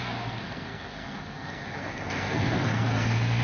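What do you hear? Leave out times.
Subaru Outback driving on a muddy forest track: the engine rises and falls in pitch over the tyre noise.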